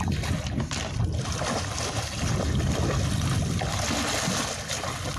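A hooked tuna splashing at the surface beside a fishing boat as it is hauled alongside, over steady wind and water noise, with a few short knocks on the deck.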